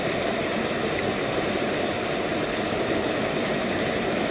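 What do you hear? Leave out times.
Steady rush of river water pouring over and between rocks, an even noise that does not let up.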